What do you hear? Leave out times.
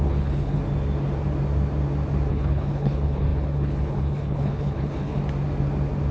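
A steady low hum.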